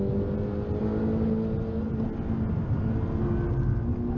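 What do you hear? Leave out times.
Stage 1 tuned McLaren 540C's twin-turbo V8 heard from inside the cabin under hard acceleration on track.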